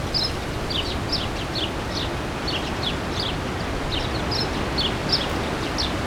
Tempelhofer Feld, Berlin, Deutschland - wind in poplar trees
place revisited, nice wind in the poplars
(SD702, S502ORTF)